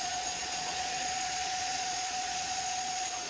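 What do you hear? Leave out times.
Electric air blower running with a steady whine and hiss.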